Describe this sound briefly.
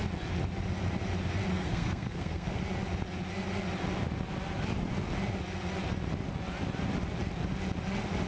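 Cheerson CX-20 quadcopter's brushless motors and propellers whining close up, heard from the camera mounted on the drone, the pitch sliding up and down as the throttle changes.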